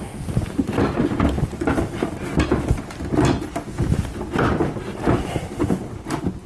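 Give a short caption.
The rear plastic case of an Apple Macintosh Classic being worked loose and pulled off the front bezel: irregular clicks and knocks of hard plastic.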